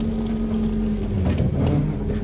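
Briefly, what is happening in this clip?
Forklift engine running steadily while holding a heavy crated pallet on its forks.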